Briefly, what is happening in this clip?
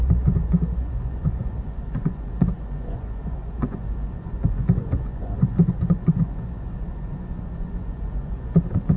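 Computer keyboard typing in short, irregular runs of keystrokes, over a steady low hum.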